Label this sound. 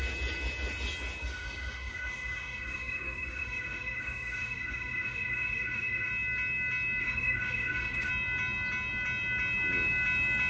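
freight train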